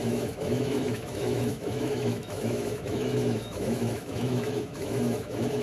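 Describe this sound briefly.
Electrolux LQ11 Turbo Flex top-loading washing machine agitating: its motor hum pulses in a quick, steady rhythm as the agitator swings back and forth.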